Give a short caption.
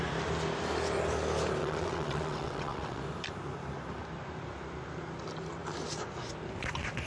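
Street traffic.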